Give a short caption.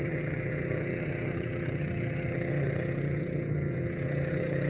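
Engine running steadily at a constant speed, loud and even with an unchanging pitch.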